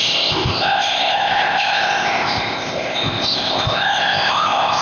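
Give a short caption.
Basketball bouncing on a hardwood gym court during play, amid several drawn-out high squeaks and players' voices, all echoing in the large hall.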